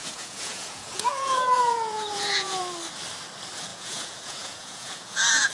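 Dry fallen leaves rustling and crunching underfoot. About one and a half seconds in there is a single long call that rises briefly and then falls slowly for nearly two seconds, and a short loud rustle comes near the end.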